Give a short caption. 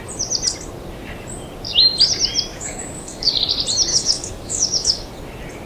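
Several small songbirds chirping and singing.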